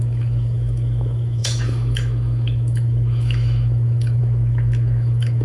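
A person drinking soda from a plastic bottle, with small wet swallowing clicks and one sharper click about one and a half seconds in, over a steady low hum.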